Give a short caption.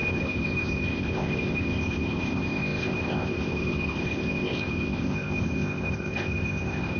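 Bustech CDi double-decker bus heard from inside, idling at a standstill with a steady high whine over a low engine hum.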